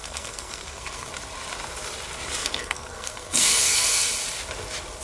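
Pork neck steaks and red peppers sizzling quietly on a charcoal grill grate. About three and a half seconds in, a strip of raw bacon is laid on the hot grate and the sizzle jumps to a loud hiss for about a second and a half, then eases off.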